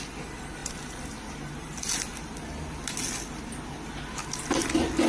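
A hand mixing raw chicken pieces with cornflour and spice masala in a steel bowl: faint squishing and rustling, with a couple of louder squelches near the end.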